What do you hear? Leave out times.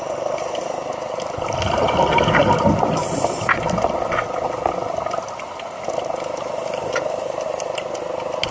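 Underwater scuba breathing.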